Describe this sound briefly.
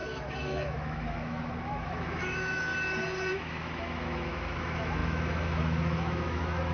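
Crowd voices over idling truck engines.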